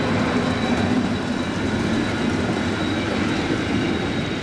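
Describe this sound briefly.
Ex-ÖBB class 2143 diesel locomotive hauling a passenger train, its engine running under load as the train approaches and passes.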